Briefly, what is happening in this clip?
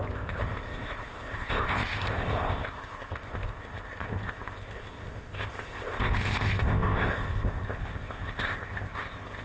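Whitewater rushing and splashing around the bow of a plastic kayak running a rapid.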